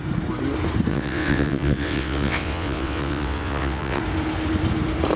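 A vehicle engine running steadily: one constant hum over a low rumble.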